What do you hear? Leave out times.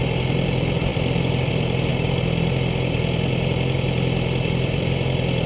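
BMW S 1000 RR's inline-four engine idling steadily.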